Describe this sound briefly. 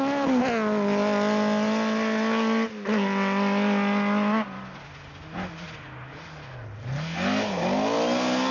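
Rally car engines at full throttle, revving up through the gears, each climb in pitch broken by a drop at the gear change. Three loud spells, one car after another, with quieter gaps between them.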